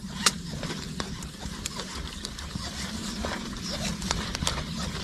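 Fishing line being wound by hand onto a hand-held spool: scattered light clicks and rubbing over a steady low rumble.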